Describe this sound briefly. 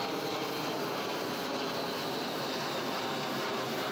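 Loud vehicle noise in two cut segments.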